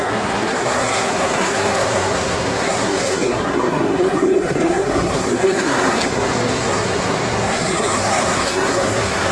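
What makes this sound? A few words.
race cars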